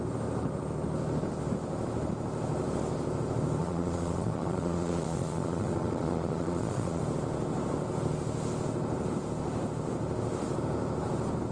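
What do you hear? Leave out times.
Engine of a small fishing ferry running steadily under way, a constant low drone, with wind and water noise over it.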